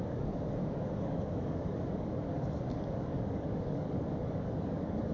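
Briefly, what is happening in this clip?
River water rushing over rocks, a steady low roar.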